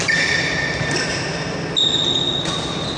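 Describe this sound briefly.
Badminton rally.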